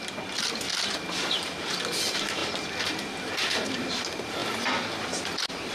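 Room noise of a crowded room: a low steady murmur with scattered sharp clicks and rustles, about half a dozen of them.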